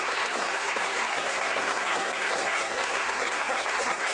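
Audience applauding: many people clapping together, steady and loud.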